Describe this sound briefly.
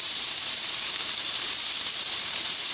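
Chicken pieces sizzling in a frying pan: a loud, steady high-pitched hiss.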